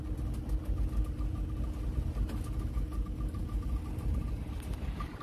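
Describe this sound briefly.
A small fishing boat's outboard motor running steadily, with a deep rumble, a steady hum and a faint higher whine over the wash of wind and water.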